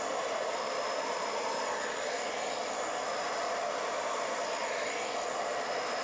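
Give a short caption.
Hair dryer with a nozzle running steadily, blowing a strong air stream.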